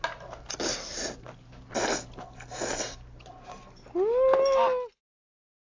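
A person slurping up long, saucy strands of food in several quick noisy sucks. About four seconds in comes a loud, high tone that rises and then holds for about a second before cutting off abruptly.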